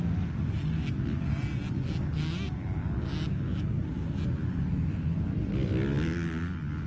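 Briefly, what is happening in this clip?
Several MX2-class motocross bikes racing, their engines revving up and dropping back as they go through the track.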